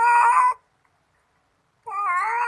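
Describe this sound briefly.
Two domestic cats yowling at each other in an aggressive standoff.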